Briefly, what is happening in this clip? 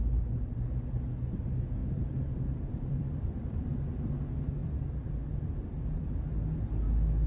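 Car driving on a city highway, heard from inside the cabin: a steady low rumble of engine and tyres on the road that swells and eases a few times.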